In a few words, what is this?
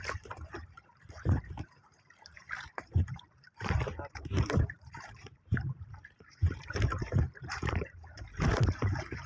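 water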